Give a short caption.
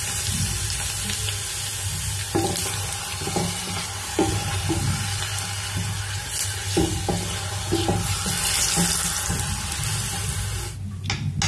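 Panipuri shells deep-frying in hot oil: a steady sizzle, with occasional light knocks of a wooden spatula against the pot as they are turned.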